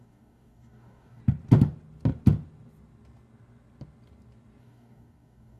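A camo-taped rifle scope handled and set down on a cutting mat: four dull knocks and thumps in quick succession about one and a half seconds in, then a faint click.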